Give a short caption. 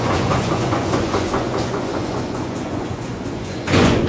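KONE-modernised hydraulic elevator.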